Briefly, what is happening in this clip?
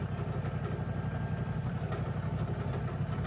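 Engine of a Wood-Mizer LT40 hydraulic portable band sawmill running steadily.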